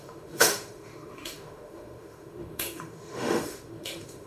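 Close-up eating sounds of fufu and light soup eaten by hand: wet squishing, slurps and lip smacks. A sharp smack about half a second in is the loudest, with softer ones and a longer slurp later.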